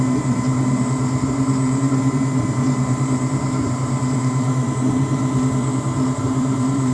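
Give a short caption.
UP Mini 2 3D printer running while laying down the raft for a print: a steady mechanical hum with several steady whining tones.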